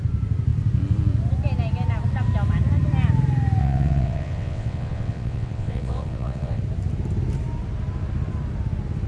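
A motor vehicle engine going by over a steady low rumble, its pitch rising and then falling twice, with faint voices.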